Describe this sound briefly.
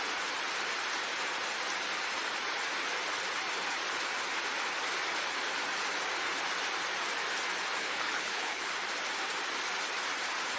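Heavy rain falling steadily, an even hiss with no separate drops, thunder or changes standing out.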